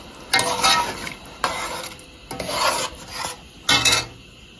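Metal spoon scraping around the inside of an aluminium cooking pot while stirring a thick fish stew, in four strokes, the first and last loudest.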